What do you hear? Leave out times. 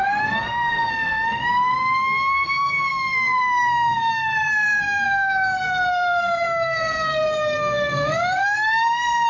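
Fire truck siren wailing.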